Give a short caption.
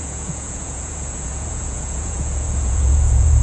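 Steady high-pitched drone of insects, under a low rumble that swells and fades. A few sharp clicks come through as a baitcasting reel is cast and retrieved.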